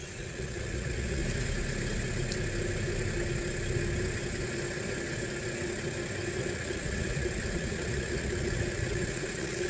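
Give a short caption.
DB class 605 ICE-TD diesel-electric multiple unit pulling away from the platform: its underfloor diesel engines run under load with a steady whine.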